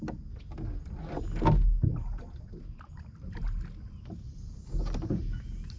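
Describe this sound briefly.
Irregular knocks and water noise from a small one-man boat being handled.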